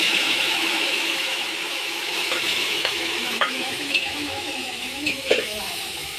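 Chicken marinated in ginger-garlic-coriander paste sizzling and frying as it is tipped into hot oil in an aluminium pot, the sizzle slowly fading. A steel ladle scrapes, stirs and knocks against the pot a few times in the second half.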